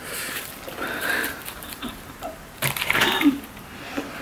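Close-miked eating sounds: chewing a mouthful of crispy fried chicken, then crackling and rustling about three seconds in as a plastic-gloved hand grabs more chicken in the bowl.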